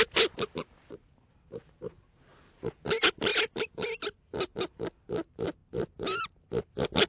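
Rapid animal grunts in short bursts, several a second, broken by a quiet pause of about a second and a half near the middle, with a brief wavering squeal near the end.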